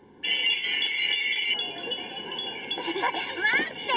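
A wind chime ringing, several clear high tones together, starting about half a second in and fading away within about a second and a half. A faint voice follows near the end.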